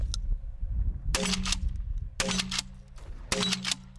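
Three blasts from a Remington TAC-14 DM 870 pump-action shotgun firing buckshot, about a second apart, with the pump racked between shots. Wind buffets the microphone in the first half.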